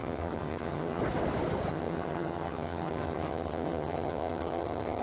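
Steady wind noise rushing over a phone's microphone during a fast downhill longboard ride, mixed with the rolling rumble of the board's wheels on asphalt.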